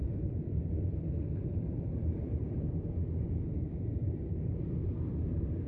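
Steady low rumble of a moving car heard from inside its cabin: tyre and road noise with the engine, closed windows.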